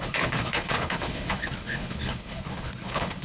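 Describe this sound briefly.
Cloth wiping across a glass lightboard to erase writing.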